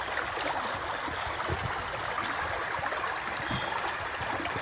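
Small river running over stones: a steady rushing of the current, with a few faint ticks.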